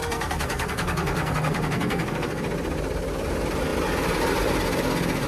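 Automatic car wash equipment working over the car, heard from inside the cabin: a steady, rapid drumming rattle over a low hum, a little louder about four to five seconds in.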